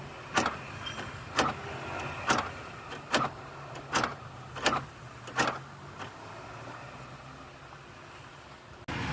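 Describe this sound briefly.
Universal door lock actuator in a Hyundai Avega's rear door clicking as it is cycled between lock and unlock during a test of its temporary wiring.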